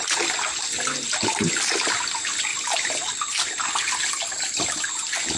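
Water splashing and sloshing in many small irregular strokes as a bundle of fish-poison root is rubbed and squeezed by hand in a shallow stream pool, releasing its poison to stun the fish.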